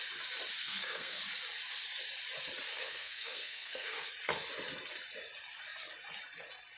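Chopped fenugreek leaves and onions sizzling in hot oil in an aluminium kadai, with a wooden spatula stirring and scraping them around the pan. The sizzle is a steady hiss that eases slightly toward the end.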